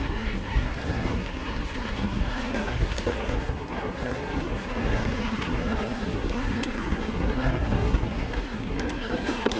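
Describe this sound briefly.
Mountain bike descending a dirt trail: tyres rumbling over dirt and rock, with the bike rattling and clicking over the bumps.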